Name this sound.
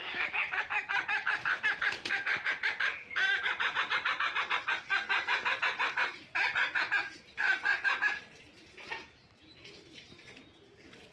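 chicken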